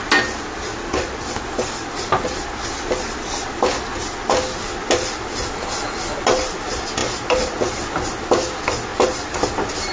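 Wooden spatula stirring and scraping ground coriander roasting in ghee in a nonstick pan, knocking against the pan about once a second with scraping between the knocks.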